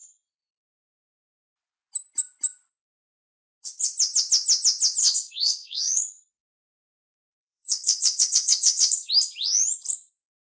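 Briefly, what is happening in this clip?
Bananaquit singing.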